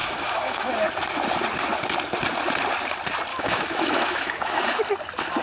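Repeated sharp splashing and sloshing of water as a Canada goose caught in a beaver trap struggles while being freed by hand.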